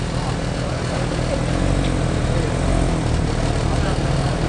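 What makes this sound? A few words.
car engine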